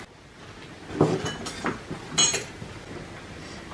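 Clay jugs knocking and clinking on a metal serving tray as it is set down on a table: a few light knocks, then a sharper clink with a brief ring about two and a half seconds in.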